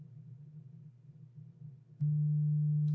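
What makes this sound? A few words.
tone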